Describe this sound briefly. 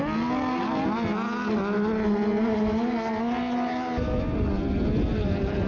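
Several carcross buggies racing on dirt, their high-revving motorcycle engines rising and falling through gear changes, with several engines heard at once.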